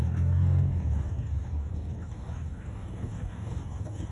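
Small passenger ferry's engine rumbling low while the boat manoeuvres alongside the landing; the rumble is heaviest at first and eases off about a second in.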